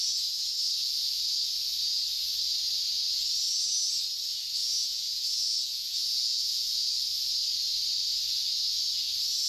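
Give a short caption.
Steady, loud, high-pitched insect drone.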